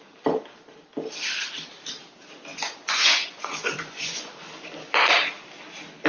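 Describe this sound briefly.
Paper being folded by hand into an origami piece on a tabletop: irregular crinkling and rustling with sharp creasing sounds and light taps, starting suddenly and going on in uneven bursts.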